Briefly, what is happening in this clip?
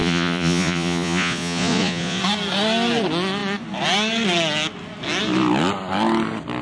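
85cc two-stroke motocross bike engine running hard.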